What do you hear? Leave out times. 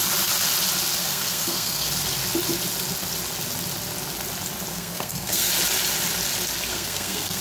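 Chana dal fritters (paruppu urundai) deep-frying in hot oil in a steel kadai: a steady sizzle and bubbling.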